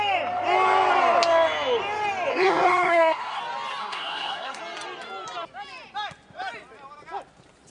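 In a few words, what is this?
shouting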